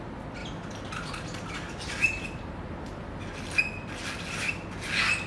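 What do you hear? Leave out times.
Short squeaks and rubbing of a cloth wiping clean the small touch-up paint bottles and brush.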